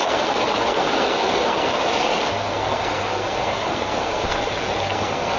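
Shallow, rocky river riffle flowing: a steady rush of water over stones.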